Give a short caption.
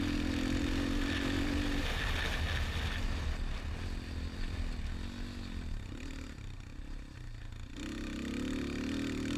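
Yamaha Raptor 250 quad's single-cylinder four-stroke engine under race load, revving up and easing off again and again.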